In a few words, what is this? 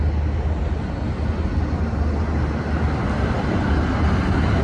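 traffic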